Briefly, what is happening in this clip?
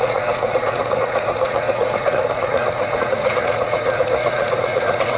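Small model steam engines running on live steam.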